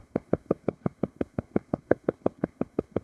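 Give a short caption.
Theta-frequency meditation tone.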